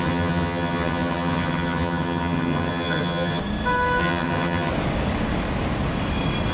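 Tram running, with a whine that rises in pitch, a short horn toot about four seconds in, and a high thin squeal near the end.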